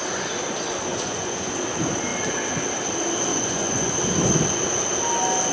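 A Shinano Railway 115-series electric train rolls slowly into the platform and stops, with a steady high whine heard throughout. The sound grows a little louder in the second half.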